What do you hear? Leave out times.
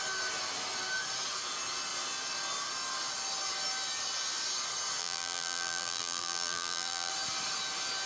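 Handheld electric circular saw, blade tilted for a bevel, ripping a chipboard panel along a fixed straightedge.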